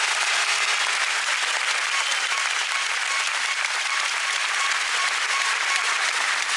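Large arena crowd applauding, a dense steady clapping that holds at full strength throughout.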